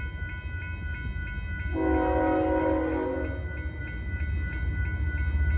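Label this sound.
train horn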